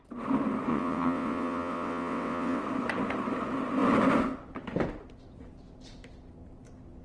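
Food processor running on a crumbly date mixture that is being processed until it forms a ball. It hums steadily for about four seconds, surges louder, then shuts off, followed by a short knock about a second later.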